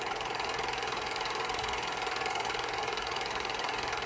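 A small motor-driven machine running steadily, with a fast, even rattle over a constant hum.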